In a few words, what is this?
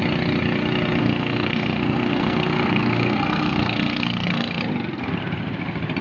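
boat engine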